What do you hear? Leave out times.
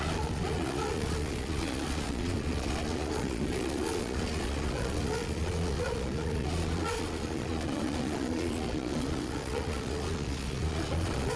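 Canadian National freight train cars rolling past at speed, a steady loud rumble with steel wheels clicking and clattering over the rails throughout.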